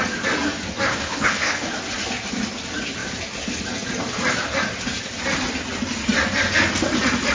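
Water running steadily from a wall tap into a plastic basin, with short higher-pitched sounds breaking in now and then.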